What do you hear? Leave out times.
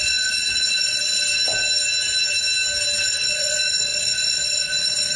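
Building fire alarm bells ringing without a break during a fire alarm test: a loud, steady, high ring with several overtones held together.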